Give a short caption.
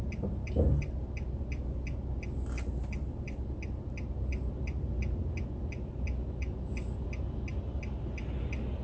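Steady low rumble of a car's engine and road noise heard inside the cabin.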